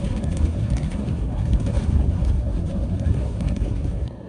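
Airliner cabin noise on the landing roll: a loud, steady low rumble of jet engines and wheels on the runway. About four seconds in it cuts off abruptly to a quieter steady hum.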